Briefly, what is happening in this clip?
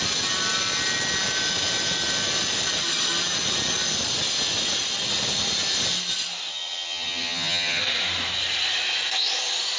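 Handheld electric tile cutter switched on and run through a large 2×4 ceramic tile: a loud, steady whining grind.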